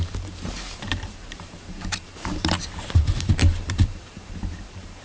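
Scattered small clicks and knocks, busiest about three to four seconds in, where a few dull thumps come with them.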